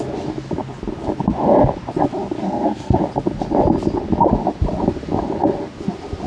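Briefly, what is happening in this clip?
Microphone handling noise as a hand adjusts a mic on its stand: a dense run of irregular bumps, knocks and rubbing.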